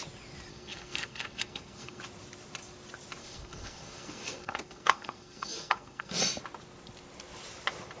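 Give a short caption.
Hands handling metal engine parts and plastic connectors under the hood: scattered small clicks and knocks.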